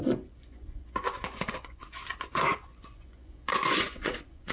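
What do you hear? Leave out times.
A CZ 75 Shadow 2 pistol handled and pushed into a Safariland 578 GLS polymer holster: scattered plastic-on-metal clicks and short scrapes.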